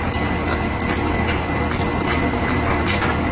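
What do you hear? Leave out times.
Soft chewing and wet mouth sounds of someone eating adobo chicken by hand, with scattered small clicks and smacks over a faint steady hum.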